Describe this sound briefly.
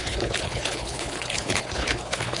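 Plastic parcel wrapping rustling and crinkling as it is handled and torn open by hand, a run of irregular crackles and small clicks, over a steady low hum.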